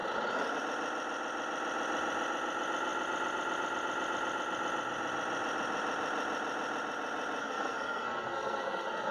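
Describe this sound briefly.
RC model truck's simulated diesel engine sound, idling and revving up and down as the truck drives.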